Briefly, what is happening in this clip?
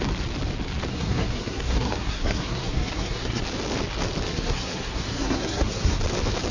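Heavy wind noise buffeting the microphone of a camera mounted on a moving sport motorcycle.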